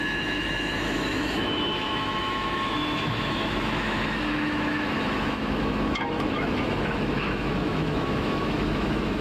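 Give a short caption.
Automatic wood lathe turning chair legs: the spinning spindle and travelling cutter head shaving the wood give a loud, steady machine noise, with motor whines that hold and shift in pitch.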